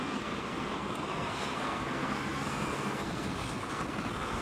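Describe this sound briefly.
Airbus A320-family twin-jet airliner climbing out after takeoff, its engines at high thrust making a loud, steady jet noise.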